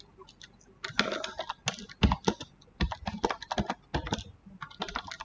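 Typing on a computer keyboard: irregular key clicks, a few scattered at first, then a quick run of keystrokes from a little over half a second in.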